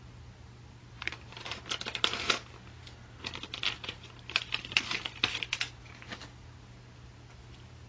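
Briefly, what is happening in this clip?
A paper tea sachet being torn open and the tea bag pulled out.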